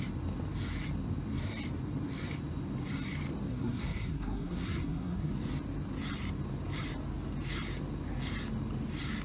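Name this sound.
cat brushing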